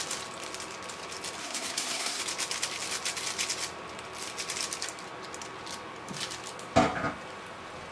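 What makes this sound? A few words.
seasoning sachet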